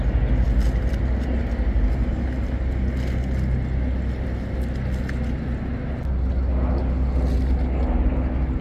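Steady low rumble of outdoor background noise, with no clear single event standing out.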